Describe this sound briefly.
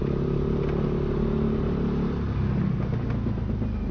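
Motorcycle engine running steadily while under way, under a haze of wind and road noise.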